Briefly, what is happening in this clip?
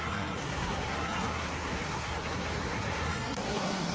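Diesel farm tractor engine running steadily while working through a flooded, muddy field. Its pitch and loudness shift abruptly a few times.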